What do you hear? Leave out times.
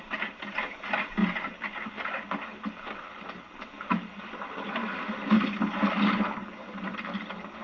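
Hand oyster tongs being worked over the side of a boat: irregular knocking and clattering of the wooden shafts and the metal tong head, over a steady hiss.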